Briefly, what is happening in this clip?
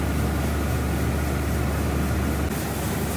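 Processing-line machinery running steadily: a constant low hum under a rushing mechanical noise.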